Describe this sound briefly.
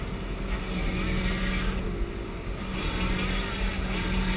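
Wheeled excavator's engine and hydraulics heard from inside the cab while the grab handles a steel sheet pile.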